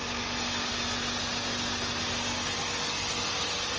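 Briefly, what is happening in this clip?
Steady machinery din of a waste-oil hydronic boiler plant running, with its circulating pumps.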